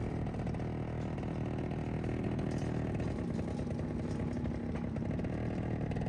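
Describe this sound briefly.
A small engine running steadily.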